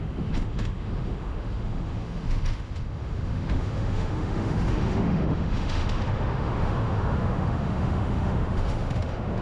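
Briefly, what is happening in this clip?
Street traffic, cars and buses passing, heard from a moving bicycle, with a steady low rumble of wind on the microphone.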